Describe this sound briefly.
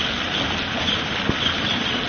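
Steady rush of running water in a fish-holding tank, with a few short sharp knocks.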